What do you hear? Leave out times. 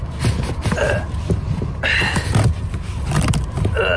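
Old cabin pollen filter of an FN2 Civic Type R being dragged out of its housing by hand: the torn, pleated paper crumples and scrapes against the plastic, with a few short knocks. A steady low rumble runs underneath.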